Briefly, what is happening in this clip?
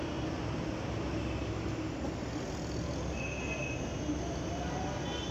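Heavy city road traffic: a steady mix of engine and tyre noise from buses, trucks, vans and motorbikes passing below.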